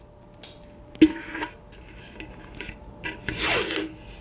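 A plastic lamp globe being handled: a sharp knock about a second in, a few light clicks, then a rubbing scrape near the end.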